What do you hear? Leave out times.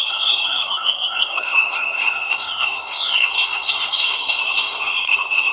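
Eaglets in the nest chirping in repeated runs of rapid, high-pitched peeps, begging for food, over a steady background hiss.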